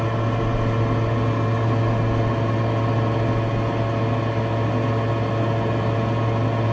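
Fume hood exhaust fan running with a steady hum.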